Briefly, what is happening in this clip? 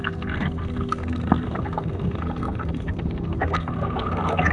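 Underwater sound on an action camera during a dive: water rushing and bubbling with constant small crackles, over a steady low hum.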